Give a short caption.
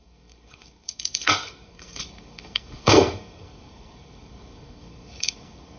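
Sharp plastic clicks and taps from handling a false-lash applicator and lash tray.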